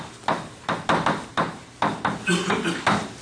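Chalk writing on a blackboard: about a dozen quick, sharp taps and clicks as the chalk strikes and scratches out letters.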